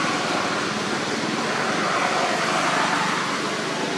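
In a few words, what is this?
ambient noise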